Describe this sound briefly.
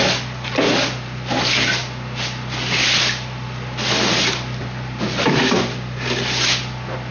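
Straw broom sweeping debris across old wooden floorboards and a sill beam.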